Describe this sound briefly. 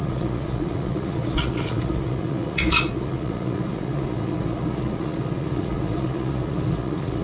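Carving knife and fork scraping and clicking against a ceramic platter while roast chicken is carved: a handful of sharp clinks spread through. Under them runs the steady hum of an air fryer's fan.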